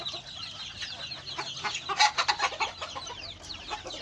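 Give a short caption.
A flock of bantam-cross hens and roosters clucking continuously as they feed, a busy overlapping chatter with a few louder calls standing out now and then.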